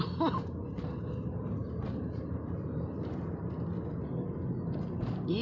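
Car engine and road noise heard from inside the cabin while driving, a steady low hum.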